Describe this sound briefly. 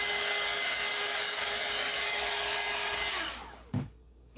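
Handheld craft heat gun running, blowing hot air to dry fresh paint.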